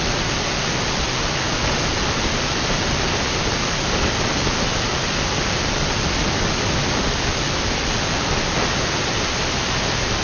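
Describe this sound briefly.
Steady, unchanging hiss of static noise, even across high and low pitches, with no other sound.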